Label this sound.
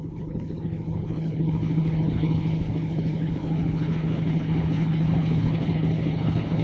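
boat engine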